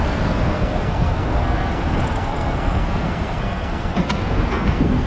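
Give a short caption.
Steady low rumble of wind buffeting the microphone during a bicycle ride.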